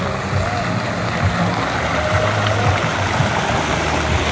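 Park fountain's jets spraying and splashing into a stone basin, a steady rushing hiss that grows louder as it is approached.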